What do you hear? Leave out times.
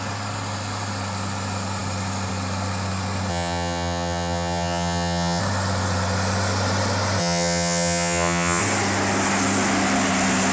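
New Holland TG285 tractor's six-cylinder diesel engine running steadily under load as it pulls a four-furrow reversible plough through the soil.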